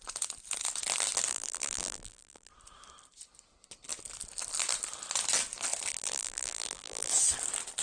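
Orange plastic mailer bag crinkling and rustling as it is cut and torn open by hand, in irregular crackling bursts, with a brief lull about two and a half seconds in.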